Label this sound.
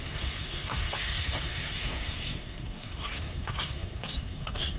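frying pan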